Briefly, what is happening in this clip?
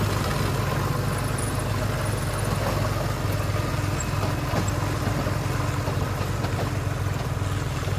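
JCB 3DX backhoe loader's diesel engine running at a steady pace as the machine drives along a dirt track, with light clicks and rattles here and there over the engine.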